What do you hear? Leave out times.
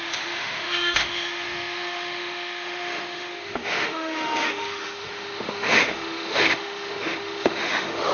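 Power router with a dust-extraction hose cutting a recess for a sash-holder clip into the edge of a timber sash window.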